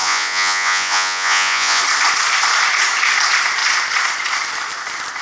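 Audience applauding, which starts up at once and dies away near the end.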